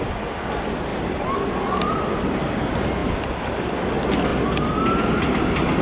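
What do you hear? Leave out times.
New York City Subway 7 express train of R142A/R188 cars running through a station at speed on an elevated steel track without stopping.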